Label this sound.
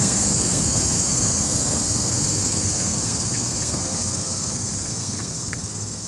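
insects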